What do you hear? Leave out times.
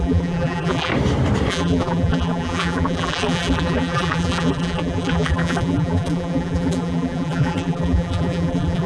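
Scattered light clicks, scrapes and rustles of sticker sheets and planner pages being handled, over a steady low hum.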